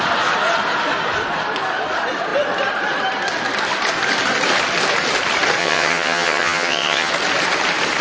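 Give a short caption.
Audience applauding and laughing in reaction to a joke, a long steady burst of clapping that starts abruptly.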